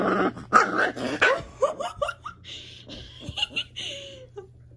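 Four-week-old Cane Corso puppy throwing an angry fit while being held: a rough puppy growl, then a string of short high yips and whines that trail off near the end.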